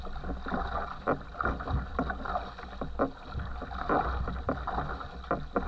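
Water rushing and splashing around the stern of a racing canoe moving fast through shallow riffles, under a steady low rumble. Frequent irregular sharp splashes and knocks, several a second, break through it.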